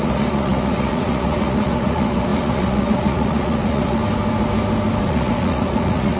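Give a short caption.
Early-1970s V-Zug Adora 4 washing machine running a steady spin: an even motor hum with a constant whine whose pitch does not change.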